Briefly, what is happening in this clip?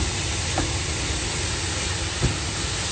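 Grated carrots and garlic sizzling steadily in olive oil in a frying pan as they are stirred with a silicone spatula, with a few light knocks.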